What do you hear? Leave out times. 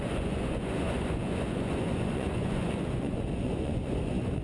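Steady, loud wind and road rush from a BMW F650GS motorcycle at cruising speed, its engine blended into the noise.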